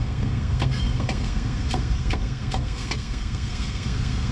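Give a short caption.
Meat cleaver chopping roast meat on a thick round wooden chopping block: a run of sharp, irregularly spaced chops.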